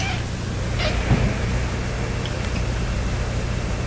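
A pet's brief, faint whine about a second in, over a steady low hum.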